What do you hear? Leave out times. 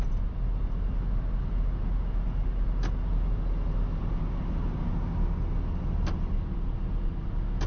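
Mercedes-Benz Atego 1024 truck's diesel engine running under way, a steady low rumble whose pitch shifts a few times as the engine speed changes. Several sharp clicks or knocks come at irregular moments.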